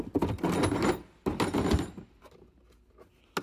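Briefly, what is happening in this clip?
Hard plastic tool cases being shifted and knocked against each other in a tool box drawer.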